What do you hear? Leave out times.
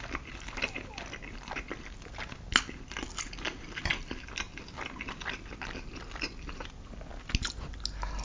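Close-miked chewing of chicken piccata and angel hair pasta, with sharp clicks now and then from a metal fork on a wooden board.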